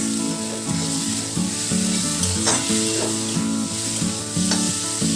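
Potato chunks in a thick onion-tomato masala sizzling in hot oil in a metal kadai while being stirred with a flat spatula, with a few spatula scrapes along the pan.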